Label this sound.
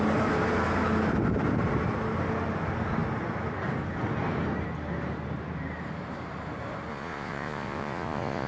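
traffic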